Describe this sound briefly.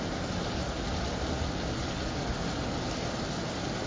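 Heavy rain pouring steadily, an even unbroken rush with no let-up.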